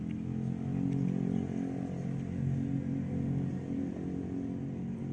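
A motor vehicle's engine running with a steady low hum.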